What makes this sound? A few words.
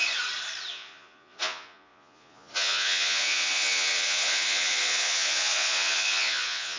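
miter saw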